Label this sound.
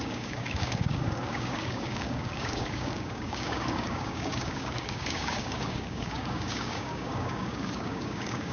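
wind and waves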